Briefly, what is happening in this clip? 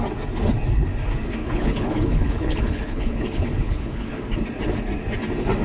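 Wind buffeting the camera microphone over the continuous rattle and clatter of a Pivot Switchblade full-suspension mountain bike and its tyres rolling fast over a dry dirt trail on a descent.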